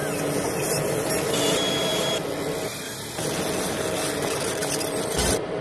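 Steady machine-like noise with a low hum, starting just after the opening, dipping briefly in the middle and ending with a short low thump near the end.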